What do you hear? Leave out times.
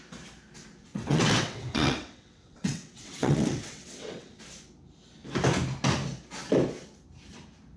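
Clamps and wood pieces being handled and fitted to the boat's side.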